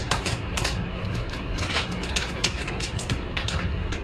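Glossy black wrapper of a sealed trading-card pack crinkling as hands tear and pull it open: irregular sharp crackles, several a second, with the loudest burst near the end.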